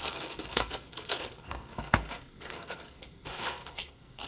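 Crepe paper rustling and crinkling as it is handled and pressed down, with a few sharp clicks from scissors snipping the paper.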